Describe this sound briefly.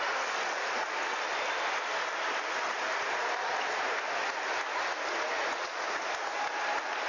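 Large crowd applauding steadily, a dense mass of clapping.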